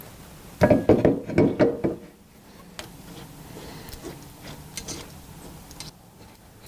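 Steel clamp and bolt being handled and tightened up under a lathe headstock against the cast-iron bed ways: a short metallic clatter about half a second in, then light ticks and rubbing as the bolt is worked.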